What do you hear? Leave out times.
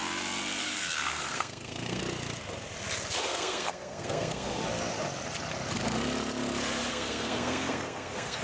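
Scooter engines, a Yamaha Majesty 150 and a Motobi Wilga III, revving hard, rising and falling in pitch again and again, while the tyres squeal and scrub on the asphalt as the scooters drift and spin.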